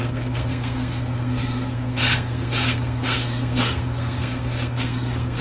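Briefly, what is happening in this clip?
A hand rubbing and pressing over newly set pebble mosaic tiles: a run of short, irregular scuffing strokes over a steady low hum.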